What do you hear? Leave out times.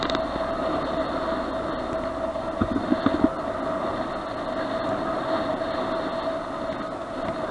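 Bicycle ride heard from a helmet-mounted action camera.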